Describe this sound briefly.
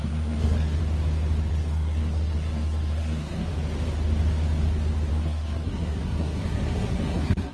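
A ferry's engines drone steadily under a rush of wind and water.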